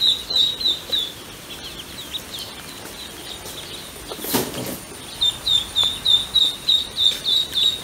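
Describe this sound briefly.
Ducklings peeping.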